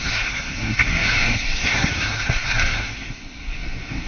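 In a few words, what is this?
skis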